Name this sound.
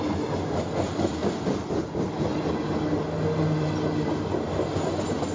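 freight train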